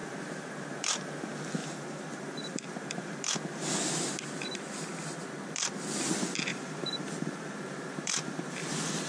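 Canon DSLR shutter firing four times, about two and a half seconds apart, as frames for a panorama are shot one after another. Softer rustling and small clicks come between the shots, along with a few faint, short high beeps.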